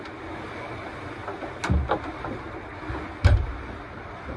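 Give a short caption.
Steady wind noise on the microphone.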